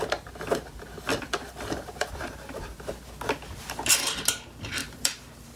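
Hands handling a soldering station and its cords while fitting a metal part to its plastic base, giving a string of irregular light clicks, knocks and rustles. The sharpest knocks come about three and a half seconds in and again near the end.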